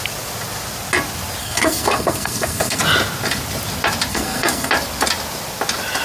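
Light, irregular clicks and ticks of metal being handled as a meter base is held against the wall and a screwdriver is worked at its mounting screw.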